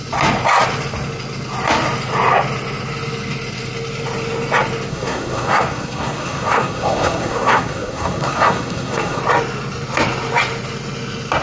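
Chef's knife chopping tomatoes on a plastic cutting board: a string of irregular sharp knocks of the blade on the board, the loudest about half a second, a second and one and a half seconds in.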